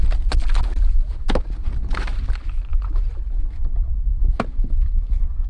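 Hand tool striking and chopping at thick ice in a run of sharp, irregular knocks, closer together in the first two seconds and sparser after, over wind rumbling on the microphone.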